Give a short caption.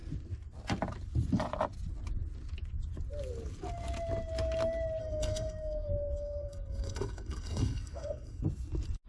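Small clicks and handling noise as the tilt motor's greased wire connectors are worked together by hand.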